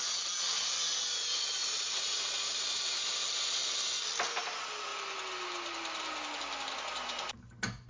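Angle grinder with a thin cut-off wheel cutting through a steel bolt held in a vise, a loud, steady, high-pitched grinding hiss. About four and a half seconds in there is a click and the cutting stops, and the grinder's motor winds down with a falling whine for about three seconds before the sound stops abruptly; a few faint knocks follow near the end.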